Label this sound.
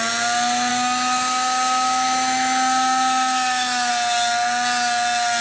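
rotary tool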